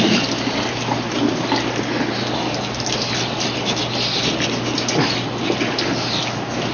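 Fillet knife cutting through a large Pacific halibut along the rib bones, with scattered small clicks over a steady rushing hiss.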